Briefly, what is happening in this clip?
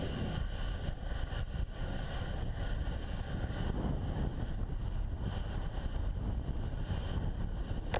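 Bicycle riding over snow, heard from a handlebar-mounted camera: a loud, steady rumble of tyre and frame vibration and wind on the microphone, with a constant hum underneath.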